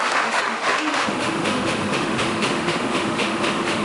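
Audience clapping, a dense run of quick claps. About a second in, a low steady rumble joins underneath.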